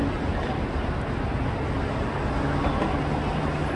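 Scania L113CRL city bus running, a steady engine hum under road and traffic noise. The hum settles into a steadier tone about halfway through.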